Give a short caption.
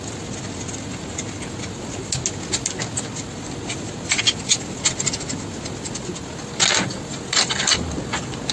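3D-printed plastic tripod legs and joint pieces clicking and clacking as they are handled, folded and snapped together. Scattered light clicks.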